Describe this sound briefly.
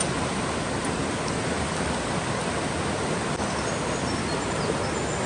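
Steady rushing of a mountain stream.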